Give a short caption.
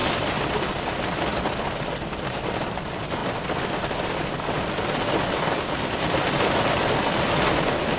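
Heavy rain falling steadily during a thunderstorm.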